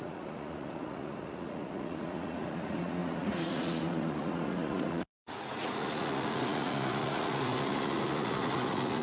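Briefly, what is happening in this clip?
A Southern Class 171 Turbostar diesel multiple unit moving slowly past at close range.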